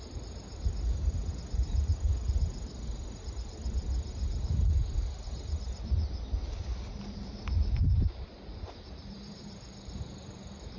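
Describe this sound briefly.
Steady, high-pitched insect chirring of a fine, rapid pulse, like crickets, with a few low rumbles of wind or handling noise on the microphone.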